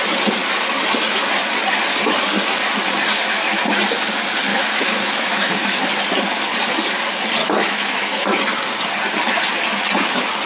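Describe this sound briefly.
Potatoes and green beans sizzling in a frying pan while a wooden spatula stirs them, with a steady hiss and many small taps of the spatula against the pan.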